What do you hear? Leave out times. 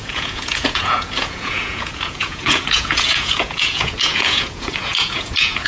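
Close-up eating sounds of chicken wings.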